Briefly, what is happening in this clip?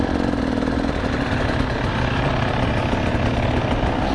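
GasGas two-stroke enduro motorcycle engine running under the rider, its pitch rising and falling with the throttle.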